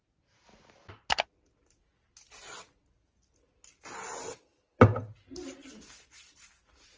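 Aerosol sunscreen spray can hissing in two short bursts, the second longer. About four and a half seconds in comes a sharp thump, the loudest sound. Then hands rub the sunscreen into bare arms in quick strokes, about four a second.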